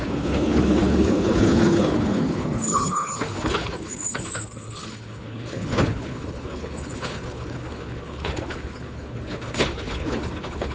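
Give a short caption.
Natural-gas Peterbilt 320 automated side-loader garbage truck running at the curb while its hydraulic arm lifts and dumps carts.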